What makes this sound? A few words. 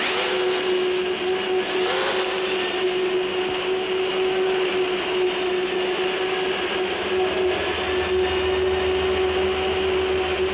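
drone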